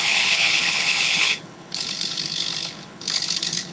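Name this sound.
RC tank motor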